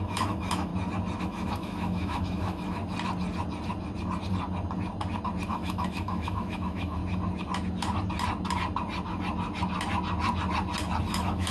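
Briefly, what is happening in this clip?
A spoon stirring briskly in a small enamel saucepan, scraping and clicking rapidly against the sides and bottom of the pan.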